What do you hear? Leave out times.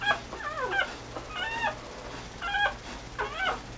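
Three-week-old puppies whimpering and squeaking while nursing: a string of short, high, sliding whines.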